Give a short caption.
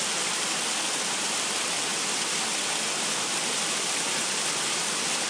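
Steady, even hiss with no separate sounds in it.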